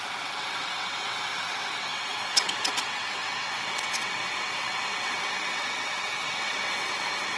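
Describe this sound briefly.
Hot air rework station blowing a steady rush of hot air, with a thin steady whine, onto a heat-shrink sleeve around an egg.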